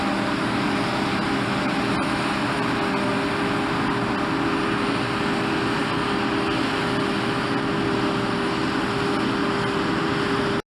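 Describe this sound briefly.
Claas 860 forage harvester and a tractor pulling a trailer alongside, engines running steadily under load while the harvester chops maize: a constant, loud mechanical drone.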